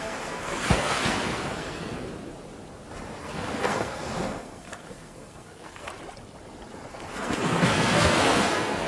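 Water washing in the shallows, coming in three surges that rise and fall every few seconds, the loudest near the end.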